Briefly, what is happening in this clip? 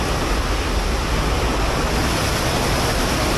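Rushing river water by the mill's wooden water wheels, a steady, even rush.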